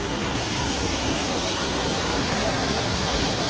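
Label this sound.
stream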